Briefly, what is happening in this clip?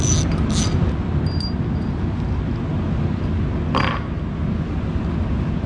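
Torpedo heater running steadily with a low hum.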